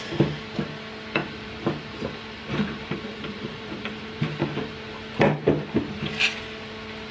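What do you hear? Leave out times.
Wooden pieces of a homemade bow saw frame knocking and clattering against each other and the wooden workbench as they are handled and fitted together.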